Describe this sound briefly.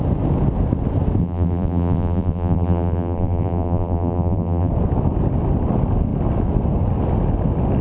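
Wind rushing over the microphone of a camera on board an RC glider that is gliding without power, its brushless motor burned out.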